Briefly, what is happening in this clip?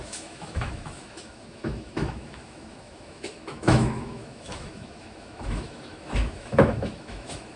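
Scattered knocks, clunks and clinks of filled glass canning jars being picked up, moved and set down on a kitchen counter, at uneven intervals.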